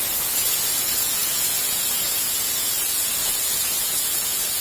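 Stovetop aluminium pressure cooker giving its first whistle on high flame: steam jets out past the weight valve as a loud, steady hiss, the sign that the cooker has come up to full pressure.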